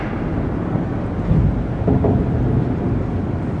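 A roughly 100-year-old TITAN traction freight elevator running as the car travels: a steady, smooth low rumble with no knocks or jolts.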